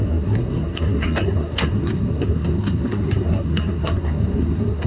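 Fingertips and palms pressing and patting liquid foundation into facial skin, giving faint, irregular light taps and sticky clicks, several a second, over a low steady hum.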